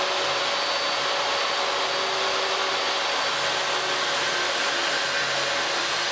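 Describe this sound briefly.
Benchtop table saw running and ripping a hardwood board, with a steady motor tone over the cutting noise.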